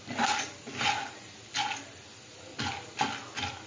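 Metal spoon clinking against a nonstick pan while popcorn kernels in hot oil are stirred: six short knocks with a ringing tone, spread over about three seconds.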